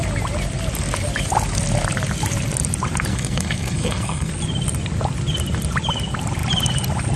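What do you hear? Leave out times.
Wet squelching and sloshing in shallow mud and water, with scattered faint clicks.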